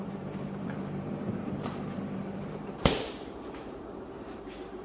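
Refrigerator being opened, with a low steady hum for about three seconds, then a single sharp slam as the door is shut about three seconds in.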